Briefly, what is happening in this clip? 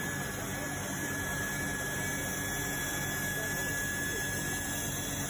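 LIUDU TOP3400C automatic hot-air PVC welding machine running: a steady rushing hiss from its hot-air blower, with a thin high whine held throughout.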